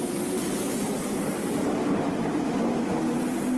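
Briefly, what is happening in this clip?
Meitetsu 1200 series Panorama Super electric train pulling out of the platform. It gives a whine that climbs slowly in pitch as it gathers speed, over a steady running rumble.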